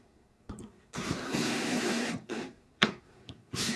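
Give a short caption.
Makita cordless drill driving screws into wood.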